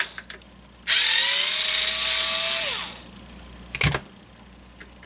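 Power drill/driver running for about two seconds, its motor whine rising slightly and then falling away as it stops, backing out the screw that holds the fan motor's capacitor. A single knock follows about three and a half seconds in.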